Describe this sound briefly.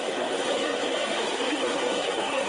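Propane burner firing a small homemade coffee-can forge: a loud, steady rushing noise of the gas jet and flame that starts and stops abruptly.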